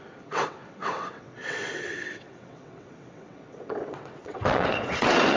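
A lifter's sharp breaths while holding a 141 kg barbell in the front rack. About four and a half seconds in, the loaded barbell with bumper plates is dropped onto the lifting platform: a loud crash and bouncing, with a ringing tone through it.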